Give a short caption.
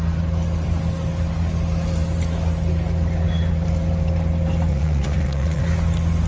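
A sailing yacht's auxiliary engine running at a steady low drone as the boat motors out of the harbour.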